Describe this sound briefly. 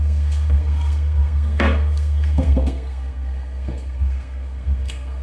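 Eating sounds: a metal spoon scraping and tapping in a paper-lined food tray as mouthfuls are scooped, with soft chewing, over a steady low hum.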